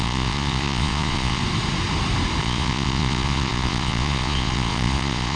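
Steady rush of the fast-flowing Beas River, with some wind buffeting the microphone.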